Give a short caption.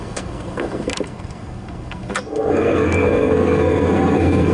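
Electrical contactors clicking in the siren's control box.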